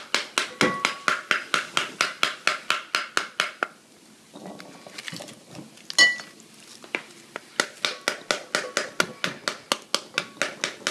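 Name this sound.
spoon tapping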